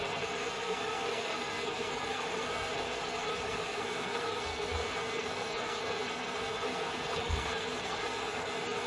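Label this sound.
gas torch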